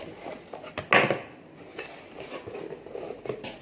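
A cardboard box being picked up and handled, with one sharp knock about a second in, then light rustling and small taps.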